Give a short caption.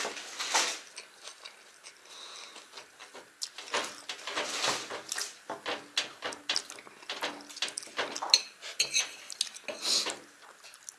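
Metal fork clicking and scraping on a china plate while salad is scooped up, mixed with close-up chewing and mouth sounds of eating salad and bread. The clicks come irregularly, many close together.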